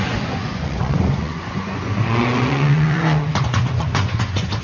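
Street traffic with a passing vehicle's engine speeding up, its pitch rising, followed near the end by a quick run of sharp clicks.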